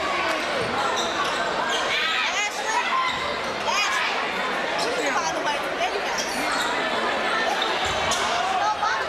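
Basketball dribbled on a hardwood gym floor, with players and spectators calling out and talking over it in a large gymnasium.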